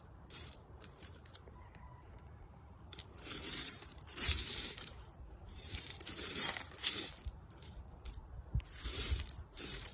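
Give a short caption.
Fingers scraping and shifting loose gravel and small rock fragments.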